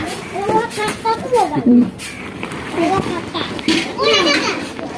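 Children's voices talking and calling out in high-pitched chatter, with a few short clicks in between.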